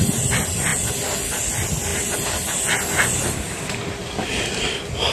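Gravity-feed airbrush hissing steadily as it sprays white paint, the hiss stopping about three and a half seconds in.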